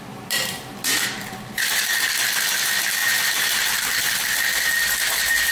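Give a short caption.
A Boston shaker (metal tin and mixing glass) with ice.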